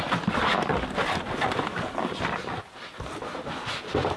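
Cardboard boxes being handled: a white cardboard box of fireworks is shifted and slid against the shipping carton, rustling and scraping. A single sharp knock about four seconds in, as a box is set down.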